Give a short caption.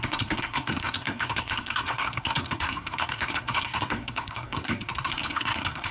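Typing on a Royal Kludge RK96 mechanical keyboard, its stock RK red linear switches under thin ABS keycaps on a solid metal plate: a fast run of keystroke clacks.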